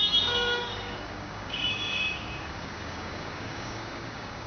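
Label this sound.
traffic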